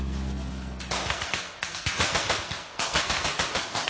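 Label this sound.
machine gun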